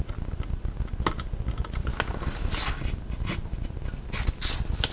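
Light, irregular clicks and taps of multimeter test probes being set on the metal pins of an IGBT module during a diode test.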